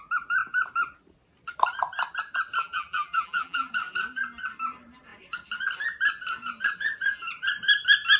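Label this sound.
mouth clucking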